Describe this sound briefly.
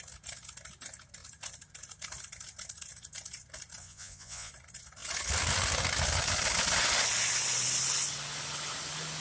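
Curtiss-Wright R-3350 18-cylinder radial aircraft engine on a pulling tractor, running with rapid irregular popping.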